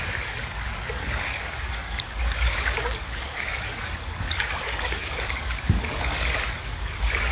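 Outdoor ambience: a low rumble of wind on the phone's microphone over a faint wash of running water, with a few light knocks.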